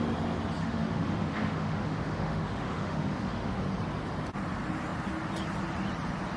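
Steady outdoor background noise with a low rumble of distant road traffic, broken by a brief dropout about four seconds in.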